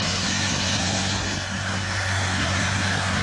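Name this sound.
tractor engine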